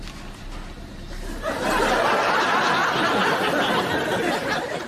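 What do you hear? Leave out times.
Studio audience laughing in two long waves.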